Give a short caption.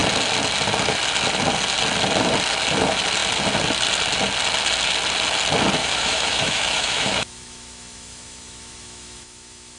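Oxy-acetylene torch flame running with a steady hissing rush, broken by irregular small pops and crackles, as it fuses the thin edges of two steel farm disc blades together.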